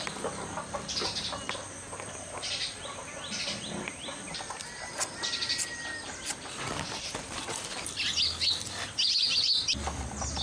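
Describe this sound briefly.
Short scraping and slicing sounds of vegetables being peeled and cut on a boti, a curved blade held down under the foot.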